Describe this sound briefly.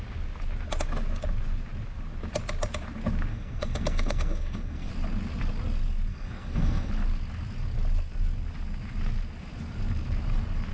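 Mountain bike rolling along a dirt trail.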